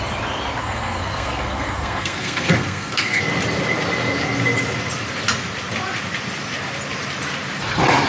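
Factory-floor noise of a TV assembly line: a steady wash of machinery and conveyor noise with scattered clacks. A brief high tone sounds about three and a half seconds in, and a loud knock comes about eight seconds in.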